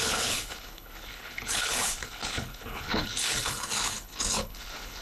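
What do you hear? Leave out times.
A series of short, irregularly spaced rustling scrapes as metal swarf and iron filings are cleared from a freshly cut hole in a van's steel roof.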